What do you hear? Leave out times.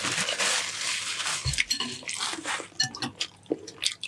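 Someone eating a bowl of noodle soup: a spoon clicking and clinking against the bowl, with mouth and eating sounds in between.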